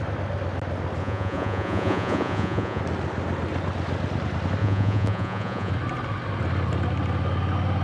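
Ducati Scrambler's L-twin engine running steadily at low revs, held in first gear so the engine brakes the bike down a steep descent, with wind noise on the microphone.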